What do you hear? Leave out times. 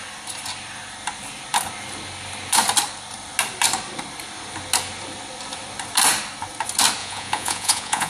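Hard plastic parts of a fiber optic distribution box clicking and knocking as they are handled: lid, splice trays and cable-port pieces.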